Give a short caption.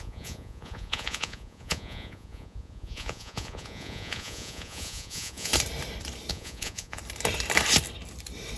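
Clear plastic bags crinkling and rustling in irregular bursts as graded card slabs in them are handled and pulled out.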